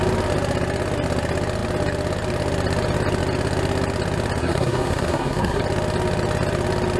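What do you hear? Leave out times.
Skid steer's engine running steadily, heard from the operator's seat inside the cab.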